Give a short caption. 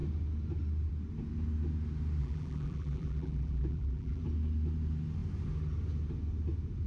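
Class S13A diesel multiple unit pulling out and running past close by: a steady, loud low rumble.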